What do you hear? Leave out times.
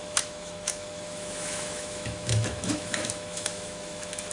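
Plastic Lego bricks and Technic parts clicking and clacking as a Lego AK-74u model is handled and its Lego magazine is picked up and fitted. Scattered single clicks and knocks.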